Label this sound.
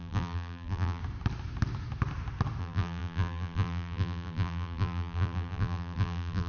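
basketball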